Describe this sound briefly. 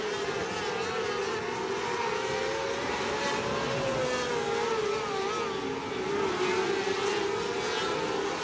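A pack of micro sprint cars racing on a dirt oval, their engine notes wavering up and down as they lap.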